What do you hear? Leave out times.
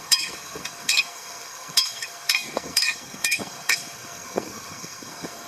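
Hammer blows on the bent metal tine of a Kubota ER470 combine laid on a wooden block, hammering it straight.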